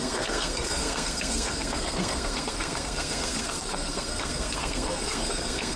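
Hot pot broth simmering with a steady low hiss, with soft chewing and slurping near the start and a few light chopstick clicks against the pot.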